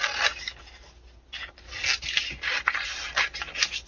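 Scissors cutting through a thin printed book page, a run of short, uneven snips with paper rustling between them.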